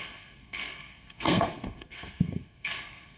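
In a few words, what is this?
sledgehammer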